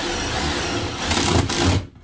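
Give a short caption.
Cordless drill running under load against a stainless steel wall sheet, fixing a wire mold box bracket in place.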